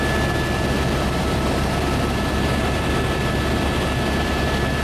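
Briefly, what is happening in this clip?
Helicopter in steady flight heard from inside the cabin: a loud, unbroken drone of rotor and engine with a low hum and a steady high whine.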